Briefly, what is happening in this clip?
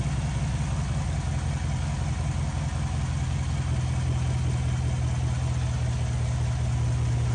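A few faint clicks.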